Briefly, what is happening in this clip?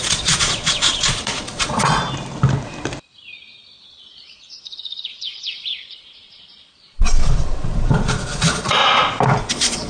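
Kitchen preparation sounds: utensils and dishes clinking and knocking in many sharp taps, in two stretches broken by a pause with a faint high-pitched chirping sound.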